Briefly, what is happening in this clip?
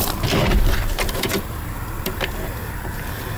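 Handling noise.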